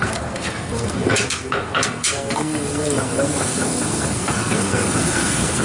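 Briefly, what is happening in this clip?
Butter sizzling on a hot flat griddle (tawa) as dabeli buns toast.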